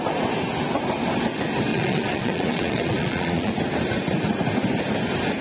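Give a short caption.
Howrah Rajdhani Express passenger coaches running through at speed without stopping: a steady, loud rush of wheels on rail and coach noise.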